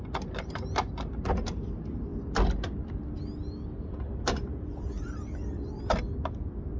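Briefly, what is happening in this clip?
Sharp clicks and knocks from a Thule Hullavator Pro kayak lift as its arm is swung down off the roof crossbar and folded back up, its pivots and latches clacking.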